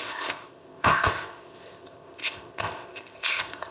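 A raw egg cracked with two sharp taps about a second in, then small clicks and crackles as the shell is pulled apart, after a brief rustle of the cardboard egg carton.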